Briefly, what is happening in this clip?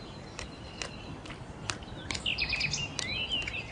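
Small birds chirping and singing, many short high calls in quick runs over a faint steady background, with a few faint clicks.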